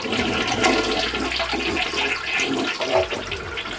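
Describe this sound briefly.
A toilet flushing: water starts rushing suddenly and swirls steadily down the bowl.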